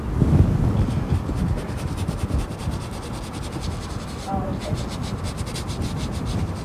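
Paintbrush scrubbing acrylic paint onto canvas in quick, repeated short strokes, with a brief break about halfway through.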